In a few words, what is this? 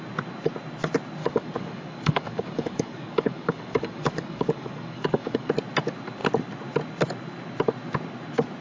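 computer keyboard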